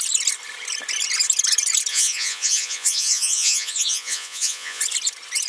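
Crinkling and rustling of gift wrap and plastic packaging as a present is unwrapped: a dense, irregular crackle with little low end.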